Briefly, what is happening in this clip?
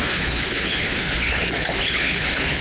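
Outdoor pond-side ambience: a steady low rumble.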